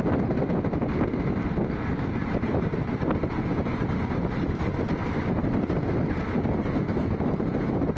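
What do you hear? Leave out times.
Steady rush of wind buffeting the microphone over the road noise of a vehicle driving at speed.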